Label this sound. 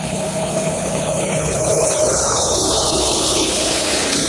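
tractor engine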